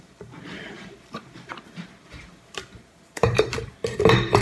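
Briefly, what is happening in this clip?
Bath bombs being handled and set into a glass clip-top jar: scattered knocks and clinks of the balls against the glass and the table, in clusters with pauses between.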